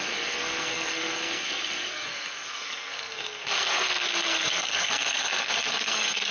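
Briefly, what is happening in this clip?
Electric angle grinder cutting into a car's rocker panel, its motor pitch sagging and recovering under load. The disc is going through a thick packing of body filler rather than sheet steel.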